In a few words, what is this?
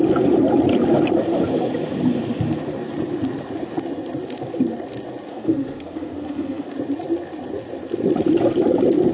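exhaled bubbles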